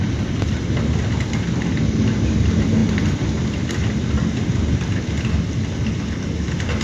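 Steady rain falling in a thunderstorm, with a continuous low rumble underneath and scattered sharp drip ticks.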